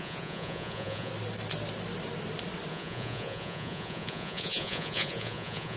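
Thin clear plastic protective film crinkling and crackling as it is peeled off a new smartwatch, with scattered small clicks and rustles of handling before a dense burst of crackling about four and a half seconds in.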